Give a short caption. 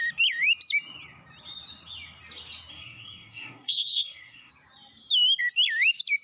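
Oriental magpie-robin singing: several loud runs of quick, varied whistled phrases, with softer twittering between them.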